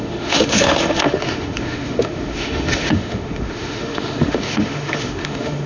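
A few sharp knocks and rattles against a boat deck as a landed striped bass is worked out of the landing net and lifted, with a cluster about a second in and single louder knocks about three and nearly five seconds in, over a steady background hiss.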